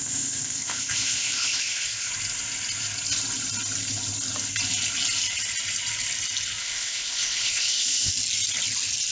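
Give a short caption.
Water running from a Belanger pull-down kitchen faucet into a stainless steel sink as a steady splashing hiss.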